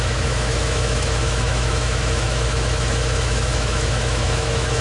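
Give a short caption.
Battered chicken strips frying in hot olive oil in a pan, a steady sizzle as pieces are laid into the bubbling oil, over a steady low mechanical hum.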